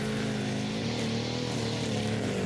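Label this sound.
engine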